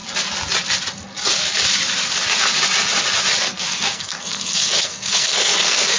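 Lens packaging crinkling and rustling as it is unwrapped by hand, in uneven handfuls with a few brief pauses.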